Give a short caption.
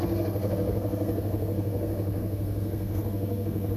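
Steady electric hum from a 220 V, 55 W pedestal fan running on its lowest speed, driven by a 1500 W inverter from a 12 V battery.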